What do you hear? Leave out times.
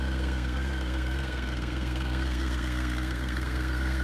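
2020 BMW S1000RR's inline-four engine idling steadily through an Akrapovic slip-on exhaust just after a cold start.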